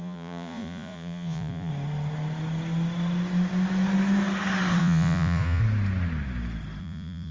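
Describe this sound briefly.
Car driving past at about 80 km/h.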